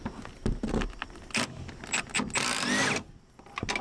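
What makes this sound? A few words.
impact driver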